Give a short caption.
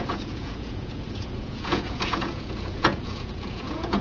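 Irregular light plastic clicks and taps, a dozen or so spread out, as new feed rollers are handled, slid onto their shaft inside a colour laser printer and turned until they lock in place.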